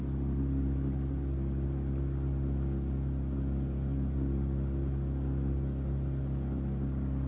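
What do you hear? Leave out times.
Small motorboat's engine running steadily as the boat travels across the lake, over the rush of water churning in its wake.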